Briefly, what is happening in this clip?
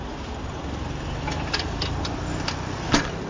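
Steady rumble of road traffic.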